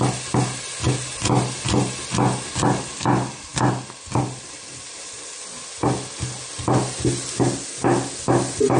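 Chef's knife mincing garlic cloves on a wooden cutting board: quick, even chops about two a second. The chopping stops for about two seconds midway, then starts again.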